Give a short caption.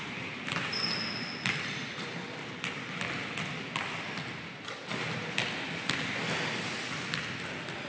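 Basketballs bouncing on a hardwood gym floor.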